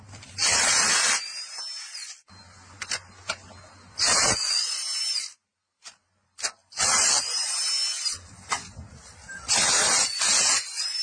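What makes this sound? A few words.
impact wrench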